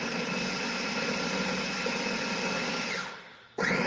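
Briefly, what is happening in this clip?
Small electric food processor motor running steadily, chopping a breadcrumb, cheddar and butter mixture.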